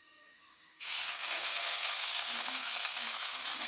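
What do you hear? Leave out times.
Paneer cubes frying in hot oil in a kadhai.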